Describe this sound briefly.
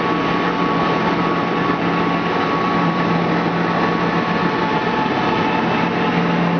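CNC router spindle running while its bit carves a block of white foam, a steady whine and rushing noise whose pitches shift now and then as the head moves.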